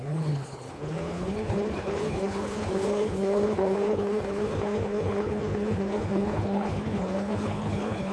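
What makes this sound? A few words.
outboard motor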